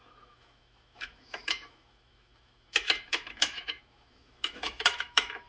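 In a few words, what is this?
spark plug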